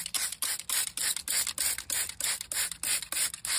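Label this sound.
spray bottle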